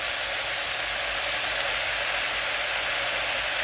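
Spinach leaves sizzling steadily in hot oil in a pot as they wilt, a constant even hiss.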